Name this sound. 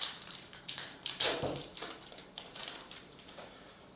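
card wrapper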